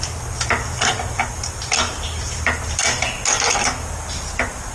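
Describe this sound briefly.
Small shop press being worked against a tractor engine block.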